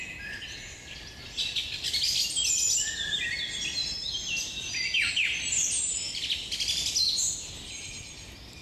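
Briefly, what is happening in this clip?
Several songbirds singing and calling at once.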